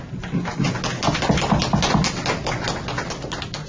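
Scattered clapping from a few people: irregular sharp claps, busiest about one and a half to two seconds in, over a steady room hum.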